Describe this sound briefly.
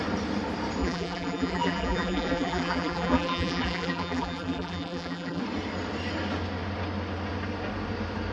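Heavy demolition machinery running together, a tracked mobile crusher and hydraulic excavators, making a dense, steady mechanical din.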